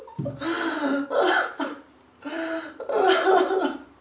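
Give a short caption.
A man's wordless, distressed vocal sounds, gasping and coughing, in three runs with short pauses between.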